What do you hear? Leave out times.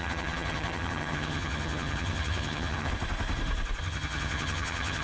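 Hovering military helicopter heard from just below it on the rescue hoist: a steady, loud rotor chop and turbine whine with downwash blowing past.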